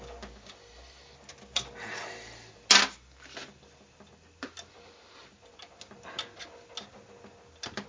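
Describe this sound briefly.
Socket ratchet clicking and steel parts clacking as the cam gear train in a knucklehead crankcase is turned over by hand, being checked for drag. The clicks come in irregular bunches.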